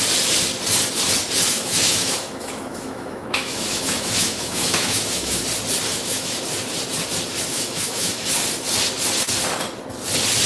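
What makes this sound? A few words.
paint roller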